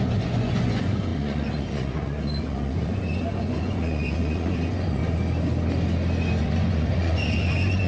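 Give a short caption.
Small amusement-park ride train rolling along its track, with a steady low hum and rumble from its drive and wheels.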